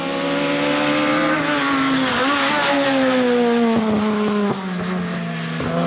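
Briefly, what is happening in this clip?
VW Golf GTI hillclimb race car engine at high revs.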